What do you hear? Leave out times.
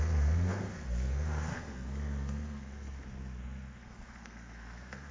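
Suzuki SUV engine revving up and down as it drives through a shallow rocky stream.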